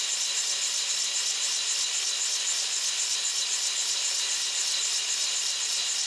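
Van Norman cylinder boring bar running under power, its cutter taking the first boring pass in a Yamaha 701 cylinder. It makes a steady high hiss of cutting over a steady low hum.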